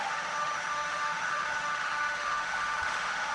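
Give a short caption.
Steady electrical hum and hiss from Kaohsiung MRT trains standing at a platform with their doors open, with a few steady whining tones and no train movement.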